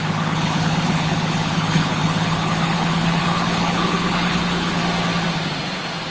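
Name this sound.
garbage truck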